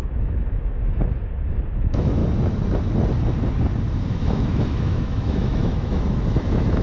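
Wind buffeting the microphone of a camera mounted on a moving motorcycle, with the motorcycle and road noise rumbling underneath.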